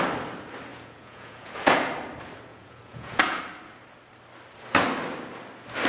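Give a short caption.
Black plastic trash bags holding about 50 lbs of clay being thrown and slammed down onto a concrete floor.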